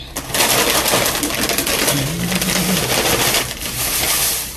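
Plastic bag of tortilla chips crinkling and rustling as chips are shaken out of it, with the dry crackle of chips tumbling onto a dish of chips, starting about half a second in.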